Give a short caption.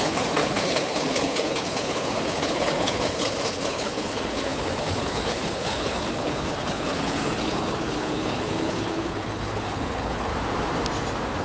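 CSX intermodal freight train of double-stack well cars and flat cars rolling past close by, steel wheels clicking over the rail joints with some wheel squeal.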